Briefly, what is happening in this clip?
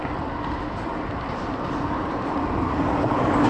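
Motor vehicles passing on the road beside a moving bicycle, over steady wind and road noise.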